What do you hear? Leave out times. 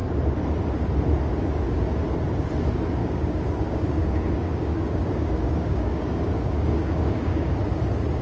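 Steady low mechanical rumble with a hum, from escalator machinery running in an underground concourse.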